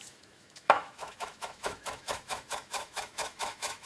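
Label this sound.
knife chopping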